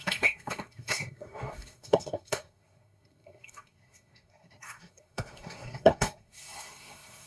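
Eggs tapped and cracked open over a ceramic bowl: a quick run of sharp taps and clicks, a pause, then a few more knocks, with a soft hiss near the end.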